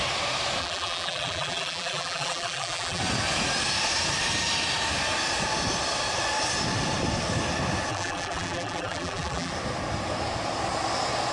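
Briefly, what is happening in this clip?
Jet engines of a Boeing 737-800 (CFM56-7B turbofans) running steadily as the airliner rolls along the runway before takeoff.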